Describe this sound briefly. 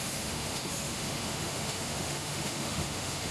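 Essential-oil bottle filling and capping machine line running: a steady mechanical hiss and rattle from the conveyor and machine, over a low hum.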